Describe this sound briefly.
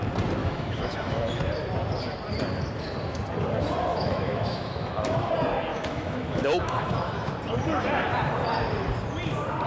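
Dodgeball game in a large echoing gym: rubber dodgeballs bouncing and smacking on the hardwood floor and off players, under players' shouts and calls.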